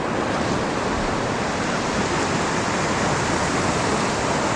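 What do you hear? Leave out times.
Atlantic surf breaking and washing up a sandy beach, a steady rush of waves with some wind on the microphone.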